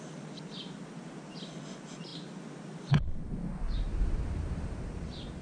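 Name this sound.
bird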